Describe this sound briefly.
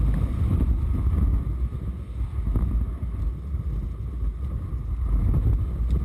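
Wind rumbling on the microphone of a moving skier's camera, mixed with the hiss and scrape of skis running on snow.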